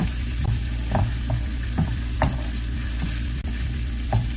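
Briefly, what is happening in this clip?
Shrimp, vegetables and eggs frying in a nonstick frying pan with a steady sizzle. A wooden spatula taps and scrapes against the pan in quick runs of knocks as the eggs are scrambled.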